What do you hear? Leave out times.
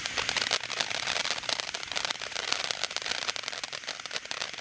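Red Rhino "Hey There" fireworks fountain burning: a steady, loud hiss of spraying sparks.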